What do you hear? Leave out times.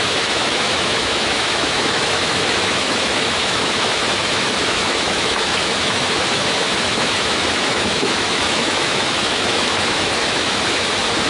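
Steady rushing of a forest stream.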